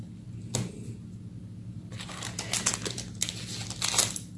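Foil trading-card booster pack crinkling in the hands as it is opened, in irregular bursts starting about two seconds in. A single click comes about half a second in.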